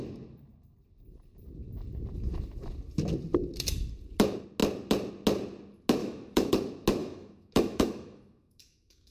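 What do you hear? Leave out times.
Dozens of gunshots fired in quick strings of two to four, with short pauses between strings.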